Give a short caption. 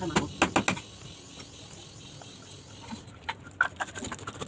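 Knife striking fish on a wooden chopping block.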